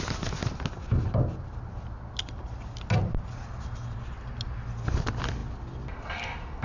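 Scattered knocks and clicks of a metal tailgate handle being handled against the inside of a van's tailgate, the loudest a double knock about halfway through, over a low steady hum.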